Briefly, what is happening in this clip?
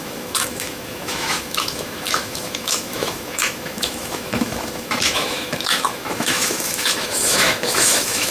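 A person eating rice and curry by hand, close to the microphone: chewing and lip smacks heard as faint, short, irregular clicks.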